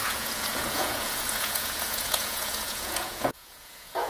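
Broccoli rabe sizzling in hot olive oil with garlic in a sauté pan: a steady crackling fry that cuts off suddenly about three and a half seconds in. Tongs then briefly move the greens in the pan near the end.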